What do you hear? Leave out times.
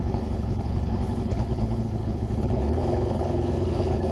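Suzuki GS550's air-cooled inline-four engine idling, its note shifting slightly a few times. The engine has an air leak at a carburettor intake rubber and a hole in the exhaust.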